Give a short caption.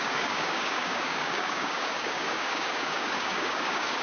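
Small stream rushing and splashing over a short rocky drop: a steady, loud rush of water.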